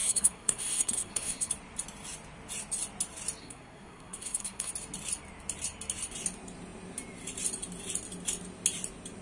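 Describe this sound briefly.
Irregular light clicks and taps of kitchen utensils during food preparation.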